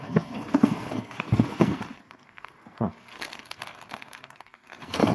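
Paper and cardboard rustling and crinkling as hands dig through a cardboard box of papers, busiest in the first two seconds and then quieter, with a single knock about three seconds in.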